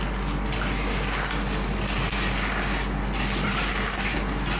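A hand squishing and kneading a wet, coarsely ground chana and mash dal batter in a bowl, a soft gritty squelching that keeps on without pause.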